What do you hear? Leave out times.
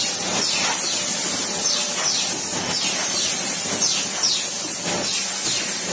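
Fully automatic hydraulic paper plate making machine running: a steady hiss and hum, with repeated clacks from its working cycle.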